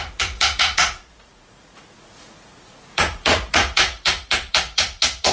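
Claw hammer tapping IKEA plastic nails into a pine drawer panel: a quick run of about five strikes, a pause of about two seconds, then a steady run of about ten more at roughly four a second.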